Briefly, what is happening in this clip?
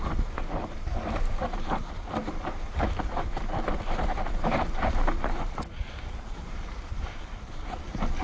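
Mountain bike descending a rough dirt trail at speed: tyres running over dirt and stones, with the chain and frame rattling in quick clicks and knocks over the bumps. Heavy wind rumble on the microphone underlies it.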